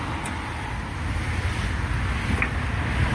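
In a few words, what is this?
traffic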